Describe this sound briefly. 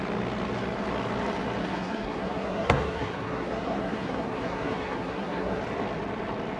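Several de Havilland Tiger Moth biplanes flying overhead, their piston engines droning steadily with a slowly wavering pitch.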